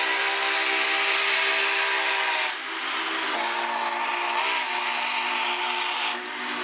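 Union Pacific 844 steam locomotive's chime whistle sounding two long blasts, the second starting about three and a half seconds in, over a steady hiss. Two long blasts is the railroad signal that the train is starting to move.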